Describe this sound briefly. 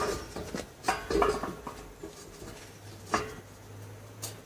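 Scattered knocks and light clatter of a wooden board being handled against the stopped blade and steel frame of a homemade table saw.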